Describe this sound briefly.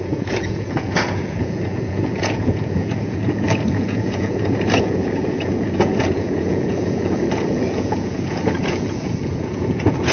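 Alpine coaster sled running down its steel tube rails: a steady rumble of the wheels on the track with scattered clicks.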